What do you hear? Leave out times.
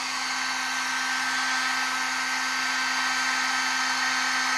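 Electric heat gun running steadily, its fan blowing hot air with a steady hum and a thin high whine over a rush of airflow.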